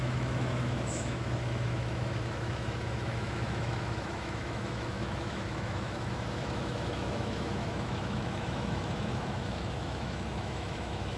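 Heavy truck diesel engine of a Peterbilt 579 with its emissions system deleted, idling steadily; the low hum drops a little in level about four seconds in.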